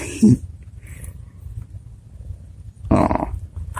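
A cat vocalizing twice: a short call right at the start and another about three seconds in.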